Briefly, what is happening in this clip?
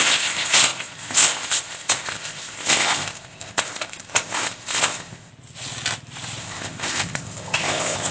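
Salak palm fronds being hacked with a sickle and torn away from the clump: dry, crackling rustle of leaves and spiny stems with many irregular sharp snaps and chops.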